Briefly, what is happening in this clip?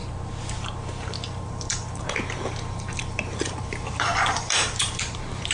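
Spoon and fork clinking and scraping in a paper ice-cream tub, mixed with bites and chewing of a crunchy-coated ice cream bar.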